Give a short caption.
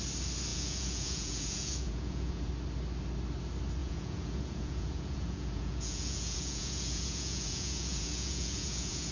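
Compressed-air paint spray gun hissing as it sprays paint onto a truck fender in long passes.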